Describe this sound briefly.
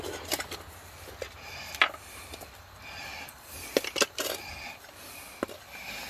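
Steel hand tools clinking and scraping against a bolt and a steel leaf spring hanger as a wrench is fitted under a socket ratchet. There are a few sharp, irregular metallic clicks.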